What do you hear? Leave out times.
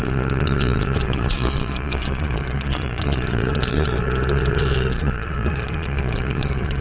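Yamaha XV400 Virago's air-cooled V-twin engine running steadily while riding on a wet road, with many small sharp ticks from raindrops hitting the camera.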